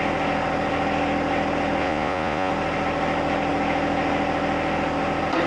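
A John Deere compact tractor's diesel engine runs at a steady speed with an even hum, driving the hydraulics of a 260B backhoe.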